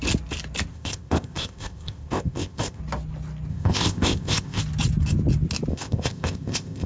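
A knife scraping the scales off a small panfish on a metal cleaning table, in quick rasping strokes about three to four a second. A steady low hum runs underneath.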